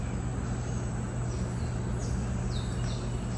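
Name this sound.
bird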